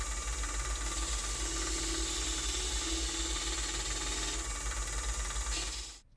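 Midi wood lathe spinning a dry mesquite blank while a hand-held turning tool cuts it: a steady hiss of cutting over the low hum of the machine. It cuts off suddenly near the end.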